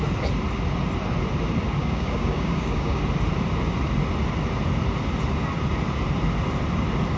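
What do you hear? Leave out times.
Steady engine rumble and hum heard inside an airliner cabin while the plane taxis.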